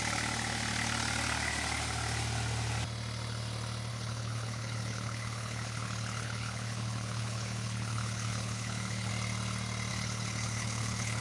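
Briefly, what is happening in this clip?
Swaraj 735 FE tractor's three-cylinder diesel engine running steadily as it works a flooded paddy field on cage wheels, churning water and mud.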